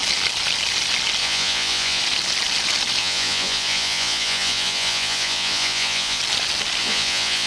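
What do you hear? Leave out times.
Bacon frying.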